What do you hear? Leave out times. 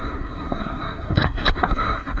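Shallow river water splashing and sloshing as a coho salmon is let go by hand.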